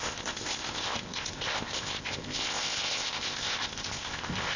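Small plastic bags of diamond-painting drills crinkling continuously as they are handled and folded back into their packaging.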